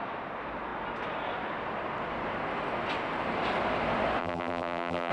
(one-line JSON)
{"title": "Great Northern Mall, Belfast, UK - Great Victoria Street", "date": "2020-03-27 13:45:00", "description": "One of the busier streets of Belfast, surrounded by the bus station, Europa Hotel, Opera theatre, and Crown Liquor Salon reflects how life just stopped, for everyone. However, while most things are bordered and shut down there is always a local squabble at the nearby Tesco Express.", "latitude": "54.59", "longitude": "-5.93", "altitude": "13", "timezone": "Europe/London"}